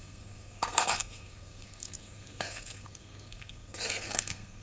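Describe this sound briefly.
Dishes and utensils being handled: scattered sharp clinks and a few short scraping rustles, over a faint steady low hum.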